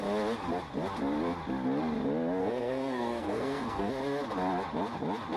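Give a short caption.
Dirt bike engine revving up and down repeatedly as the rider works the throttle while climbing a rocky hill.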